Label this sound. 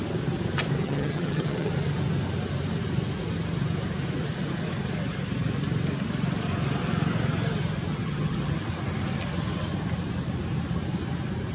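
ambient noise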